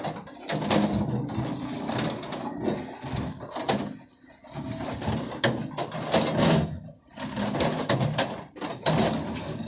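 Tracked excavator's diesel engine running while its hydraulics work the arm and bucket in a trench, with repeated scraping and knocking of the bucket against soil and stone. The sound dips briefly twice, about four and seven seconds in.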